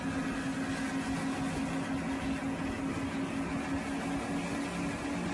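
Steady engine drone over a rushing of wind and water, from a racing powerboat at full speed with a helicopter flying low alongside.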